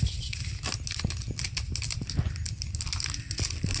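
Foil spice packet crinkling in the hand as masala powder is shaken out of it, a string of irregular crackles.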